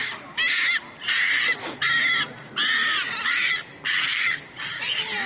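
Barbary macaques screaming in a territorial fight: a rapid run of about eight or nine harsh, high screams, each under half a second.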